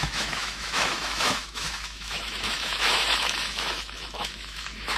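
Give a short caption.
Black truffle shaved on a wooden truffle slicer: bursts of rapid scraping strokes of the truffle across the steel blade. Between the bursts come a few sharp knocks.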